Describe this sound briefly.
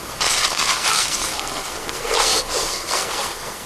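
Irregular rustling and crinkling in short bouts, with a few sharp clicks between them.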